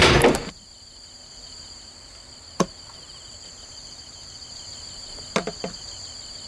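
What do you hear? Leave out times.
Crickets and other insects chirping steadily.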